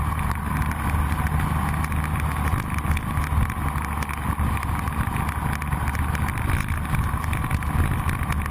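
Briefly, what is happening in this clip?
Motorcycle engine running steadily at highway cruising speed, close to the microphone, with wind and road noise rushing past.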